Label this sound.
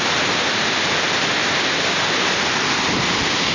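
floodwater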